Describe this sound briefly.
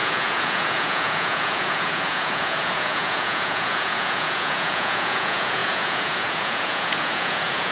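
Heavy monsoon rain pouring steadily, a dense, unbroken hiss with no breaks or separate drops standing out.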